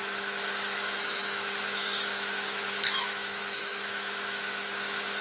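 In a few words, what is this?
treepie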